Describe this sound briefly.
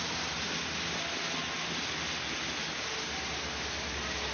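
Assault AirBike fan bikes whooshing as they are ridden hard: a steady rush of air from the spinning fans with a low hum beneath.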